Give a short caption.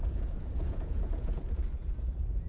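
Jeep Cherokee XJ driving on a bumpy dirt road: steady low rumble of engine and tyres on gravel.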